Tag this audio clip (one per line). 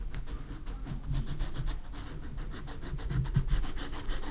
drawing
pen
writing